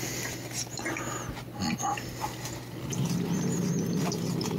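A cat licking at a squeeze-tube treat held out in a thick work glove: faint licking with small clicks, and a low rumble from the cat over the last two seconds.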